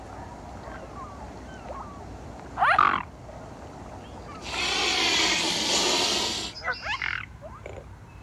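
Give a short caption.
Mute swan sounds.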